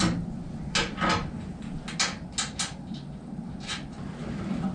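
Scattered light metallic clicks and taps of bolts and washers against the steel tubing of a tractor-cab frame as the bolts are started by hand. The taps are irregular and separate, about nine of them.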